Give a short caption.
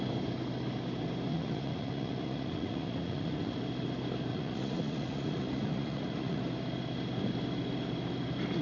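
Gyrocopter engine running steadily at low power.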